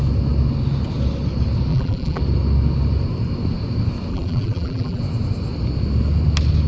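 Steady high chirring of a night insect chorus over a low, steady rumble that comes and goes. A single sharp click comes near the end.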